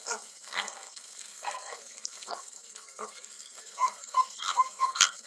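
Greater flamingos calling in short nasal honks and grunts, one every half second or so, with a quick run of calls from about four seconds in, over the splashing and dabbling of birds feeding in shallow water.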